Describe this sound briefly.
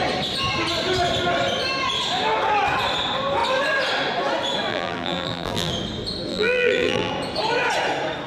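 Basketball bouncing on a hardwood gym floor during play, amid indistinct voices of players and spectators, echoing in a large gymnasium.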